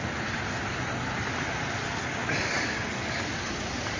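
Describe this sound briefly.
Steady low rumble of outdoor background noise, even in level throughout, with no distinct events standing out.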